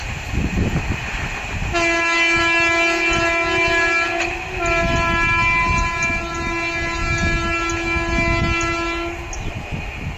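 Train horn sounding two long, steady blasts, the second longer, over the low rumble of a train running on the rails.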